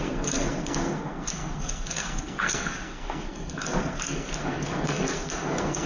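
A loose steel chainsaw chain clicking and clinking in irregular little clicks as its links are worked through the fingers.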